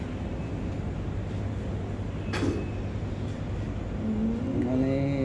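Steady hum of a shop's refrigerated food counter and ventilation. About halfway through there is one sharp clack, and near the end a voice-like pitched sound starts, rises slightly and holds.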